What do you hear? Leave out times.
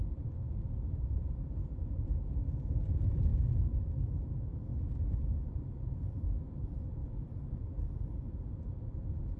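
Road and engine noise heard inside a moving car's cabin.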